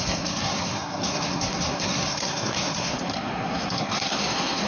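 A paper instruction leaflet crinkling and rustling as it is unfolded and spread open by hand, with a string of small irregular crackles.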